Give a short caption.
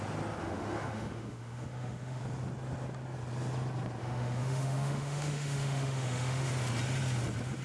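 1993 Ford Explorer Sport's 4.0-litre V6 engine pulling at low speed as the 4x4 crawls over rough dirt and rock, its pitch rising and falling with the throttle. It gets louder as it goes.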